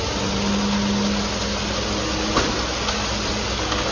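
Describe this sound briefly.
Loose, wet garbage pouring off a tipped truck body into a transfer-station pit, making a continuous rushing, crashing noise.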